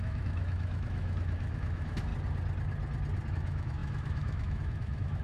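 An engine idling steadily with a constant low hum, and a faint click about two seconds in.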